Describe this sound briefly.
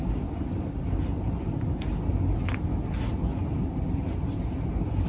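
Facial massage roller's nubbed plastic wheels rubbing over a cat's fur in repeated strokes: a faint, steady scratchy rubbing.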